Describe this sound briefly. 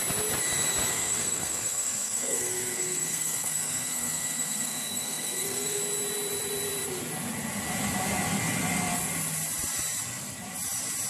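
Band saw running with a steady high whine while small pieces of wood are fed through the blade and cut.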